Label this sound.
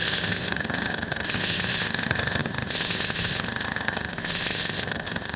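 SCBA breathing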